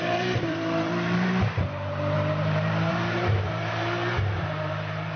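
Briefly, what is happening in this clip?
Nissan Cefiro's RB25DET turbocharged straight-six revving hard in fourth gear during a drift and burnout, the revs repeatedly dipping and rising as the clutch is kicked, with tyres squealing.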